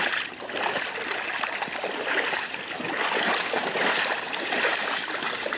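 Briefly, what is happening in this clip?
Golden retrievers paddling and wading through a shallow river, the water splashing and sloshing around them.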